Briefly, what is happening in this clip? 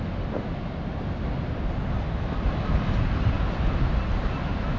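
Wind buffeting the microphone.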